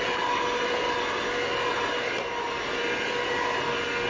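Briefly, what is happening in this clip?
Electric hand mixer with dough hooks running steadily, a constant motor whine, as it kneads stiff donut dough in a plastic bowl.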